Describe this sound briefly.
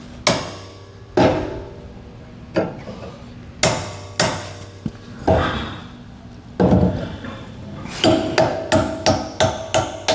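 Hammer striking a steel pry bar wedged behind a welded steel bracket on a trailer frame rail, sharp metal-on-metal blows that ring; the blows are bending the bracket to break it off.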